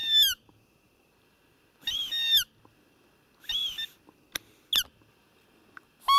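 Roe deer call (a hunter's squeaker) blown in six short, high-pitched piping squeaks, each rising and falling in pitch. The last one is lower. It imitates a roe doe's piping to lure a rutting buck.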